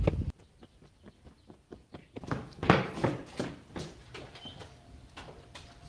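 Footsteps of two men running on hard ground: an uneven series of sharp steps, loudest about midway. Wind noise on the microphone is heard briefly at the very start.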